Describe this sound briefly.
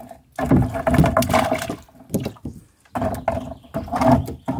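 Wire-mesh fish trap knocking and rattling against a rowboat's hull in three bouts of clatter.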